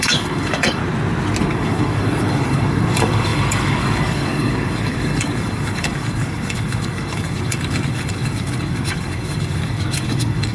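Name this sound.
metal clinks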